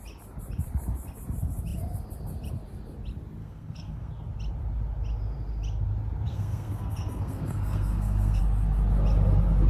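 Outdoor garden ambience: a small bird chirps repeatedly in short, high notes over a fast, very high pulsing trill. A low rumble grows louder toward the end.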